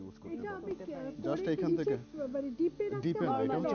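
Speech: a person talking continuously, with no other sound standing out.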